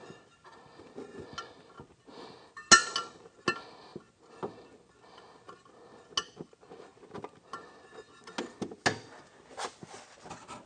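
Scattered metallic clicks and clinks as a grease gun is worked onto the Zerk fitting of a Yamaha G16 golf cart's secondary clutch to give it a shot of grease, the sharpest click about three seconds in.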